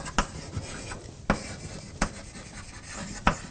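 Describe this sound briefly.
Chalk writing on a blackboard.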